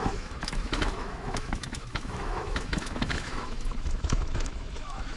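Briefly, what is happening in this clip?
Propain Spindrift enduro mountain bike riding down a rough forest trail: tyres rumbling over dirt and roots, with many sharp knocks and rattles from the bike and a steady low rumble of wind on the microphone.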